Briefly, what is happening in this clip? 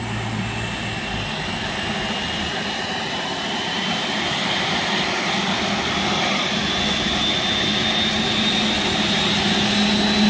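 Eurocopter Dauphin rescue helicopter's turbine engines starting up: a steady whine that climbs slowly in pitch and grows louder as the engines spool up and the main rotor comes up to speed.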